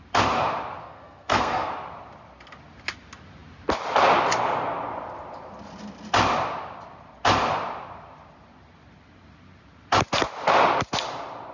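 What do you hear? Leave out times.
Suppressed 300 Blackout rifle shots, from a Daniel Defense DDM4 PDW with a SilencerCo Omega 300 suppressor.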